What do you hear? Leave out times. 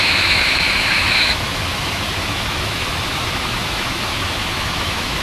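Steady rush of water from a small creek waterfall.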